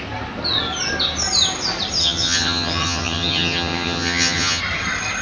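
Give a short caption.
Background birdsong: several birds chirping, with many short downward-sliding notes overlapping.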